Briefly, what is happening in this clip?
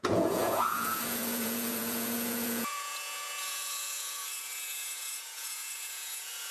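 Harvey Ambassador C14 bandsaw with its stock 3/4-inch blade resawing a wooden board on edge.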